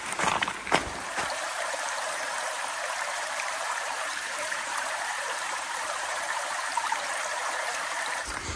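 A small stream running, a steady rush of water. Footsteps at the start and again near the end.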